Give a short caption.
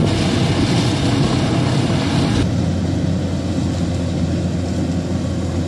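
Rice combine harvester engine running steadily as it works the field, a low steady hum under a broad mechanical rush.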